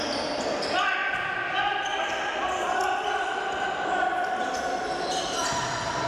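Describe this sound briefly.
Live futsal in an echoing sports hall: players' shouts and calls over one another, with the ball thudding as it is kicked and bounces on the wooden court.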